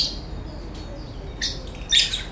villa roccabella
dans le jardin pres dune volliére